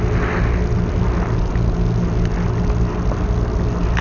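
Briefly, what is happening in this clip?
Steady low droning hum of an idling engine.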